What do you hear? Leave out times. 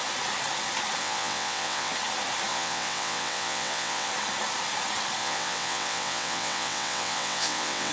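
Bosch Exxcel WFO2464 front-loading washing machine filling for its first rinse: a steady hiss of water running in through the fill valve and down the door.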